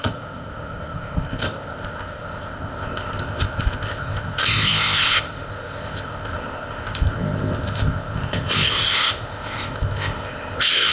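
Small cordless drill running in three short bursts of under a second each, clearing packed dust out of the bolt and screw heads on a Weka core drill's motor housing.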